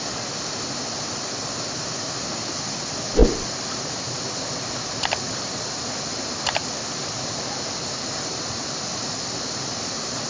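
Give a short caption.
Steady rush of water from a small waterfall cascading over rocks into a river pool.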